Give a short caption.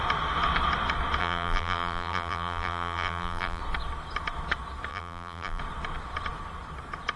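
Bicycle ride heard through a helmet-mounted camera: a steady low wind and road rumble with many scattered small clicks and rattles.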